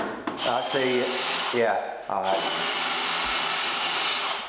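Power drill running in a steady whir from a little past two seconds in, winding down near the end. Muffled talk is heard over the tool noise in the first two seconds.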